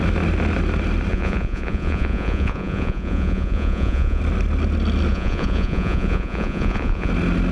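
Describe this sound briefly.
Briggs & Stratton LO206 single-cylinder four-stroke kart engine running hard, heard onboard the kart. The engine note climbs as the kart picks up speed and dips briefly a few times.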